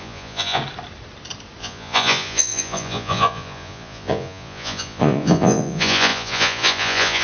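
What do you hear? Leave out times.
Wrenches and a metal bulkhead fitting, washer and nut clinking and tapping against a fuel cell fill plate as the nut is fitted and tightened: scattered sharp clicks and knocks.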